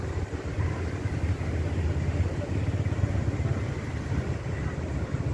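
Breeze blowing across a phone microphone: a steady low rumble that flutters unevenly, without pauses.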